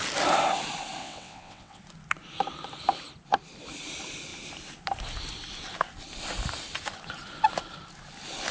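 Scattered light metallic clicks and taps as a motorcycle mirror stem and its handlebar mount are handled by hand during removal and fitting, with a brief louder sound near the start.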